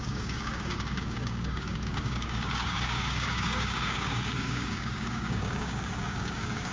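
Carette O gauge tinplate toy train clattering along tinplate track, growing louder as it passes close by about three seconds in, then easing off.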